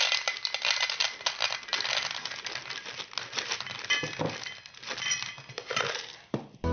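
Dry kibble poured into a stainless steel bowl, the pieces clinking on the metal and rattling against each other in a dense patter, with a couple of brief lulls as the pour slows.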